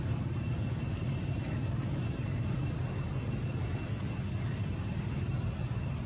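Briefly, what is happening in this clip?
Steady outdoor background noise: an even low rumble with a thin, steady high-pitched whine over it.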